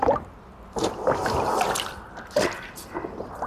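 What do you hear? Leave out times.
Water splashing and dripping as a gloved hand moves quartz crystal plates around in a drum of water, with frequent short knocks and splashes.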